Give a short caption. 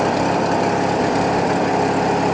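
Briggs & Stratton opposed-twin engine of a Craftsman LT1000 lawn tractor running on choke just after starting.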